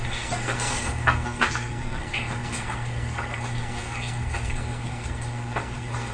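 Several cats eating from food laid on the floor: faint, irregular small clicks and wet smacks of chewing and licking, over a steady low hum.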